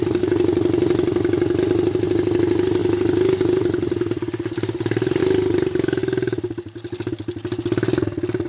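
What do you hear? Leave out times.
Small mini cross dirt bike engine running at a steady pitch under way.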